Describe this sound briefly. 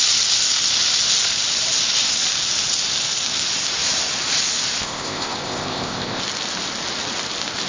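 Tomahawk steak sizzling on an oiled steel griddle plate over a campfire: a loud, steady frying hiss that starts suddenly as the meat hits the hot metal.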